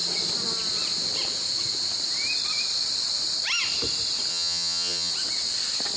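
Steady high-pitched insect chorus in the forest, with one loud, short bird call about three and a half seconds in and a sharp click near the end.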